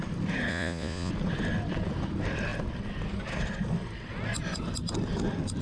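Mountain bike ridden over rough ground: steady wind and tyre rumble on the microphone, with a faint recurring sound about once a second and a quick run of rattling clicks about four and a half seconds in.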